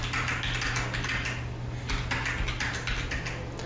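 Fairly quiet keystrokes on a computer keyboard, short irregular runs of key presses as numbers are typed in and entered, with a short lull about halfway through. A faint steady low hum runs underneath.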